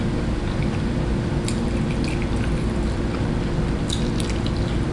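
Mouth sounds of someone eating noodles from a fork, chewing with a few faint clicks, over a steady low hum.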